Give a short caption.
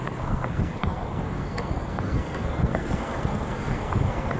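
Wind rumbling on the microphone of a phone carried by a runner, with road traffic passing.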